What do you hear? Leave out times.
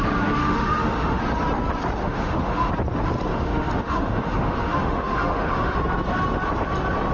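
Wind rumbling heavily on the microphone while riding an e-bike.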